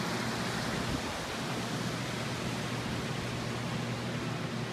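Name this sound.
flowing water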